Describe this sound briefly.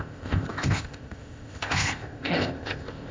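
Steel brake pedal and pedal support being worked into place under a car's dashboard, making irregular knocks and clunks of metal against metal.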